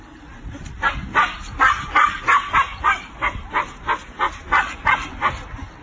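A husky barking and yipping in a rapid run of about fifteen short calls, roughly three a second, starting about a second in and stopping shortly before the end.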